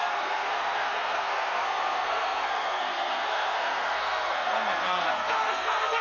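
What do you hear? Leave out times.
Crowd and players at an American football game shouting and cheering.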